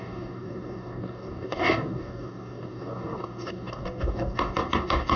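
Flour sliding from a bowl into a bread machine pan with a brief soft rustle, then a quick run of about nine light taps on the upturned bowl, about six a second, knocking the last flour out.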